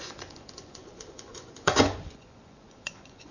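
Glass-cutting hand tools, a glass cutter and pliers, clinking and clicking against a sheet of stained glass: a louder clack about one and a half seconds in, then a few sharp small clicks.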